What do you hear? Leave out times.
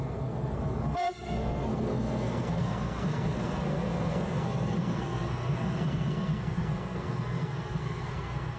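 ČD RegioSpider diesel railcar approaching a level crossing.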